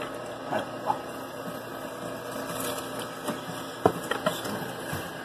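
Light clicks and knocks of a plastic drain hose being moved against a plastic drain pan, the sharpest about four seconds in, over a steady running noise.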